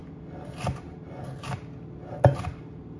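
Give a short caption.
Chef's knife slicing a red bell pepper into strips on a wooden cutting board: five separate strokes, each a crisp cut that ends with the blade knocking on the board.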